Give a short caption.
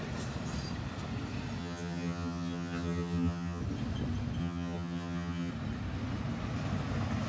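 Double-stack intermodal container train rolling past on well cars: a steady low rumble of steel wheels on the rails.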